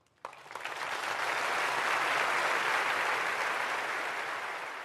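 Audience applause from a live concert recording, starting about half a second in, swelling quickly and then cut off abruptly near the end.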